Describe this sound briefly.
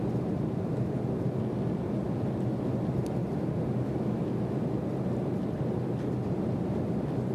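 Steady cabin noise inside an Embraer E190 jet airliner in flight: its two GE CF34-10E turbofan engines and the rushing airflow blend into an even rumble with a low steady hum.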